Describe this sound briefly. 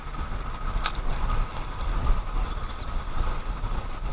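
Wind buffeting the microphone over a steady hum of traffic.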